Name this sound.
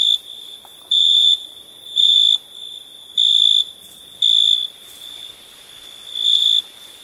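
cricket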